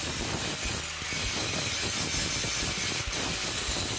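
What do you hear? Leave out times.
Angle grinder grinding rust off the steel blade of a bolo, a continuous loud grind with many short dips as the disc is worked along the blade.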